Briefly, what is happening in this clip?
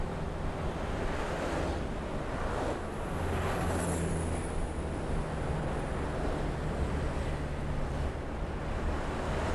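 Bus engine running steadily as the bus drives along, mixed with heavy wind rushing over the microphone.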